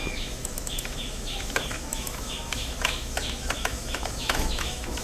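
Computer keyboard keys clicking in faint, irregular taps as code is typed.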